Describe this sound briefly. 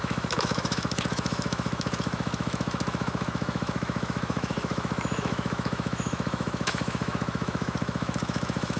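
Small engine running steadily at a constant speed, most likely the engine-driven water pump that feeds the high banker.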